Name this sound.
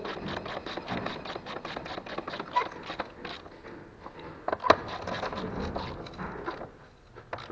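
ratchet wrench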